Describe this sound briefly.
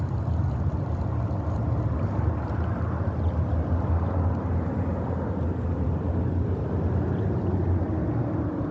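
Steady low rumble of wind buffeting the phone's microphone, over the rush of fast-flowing canal water.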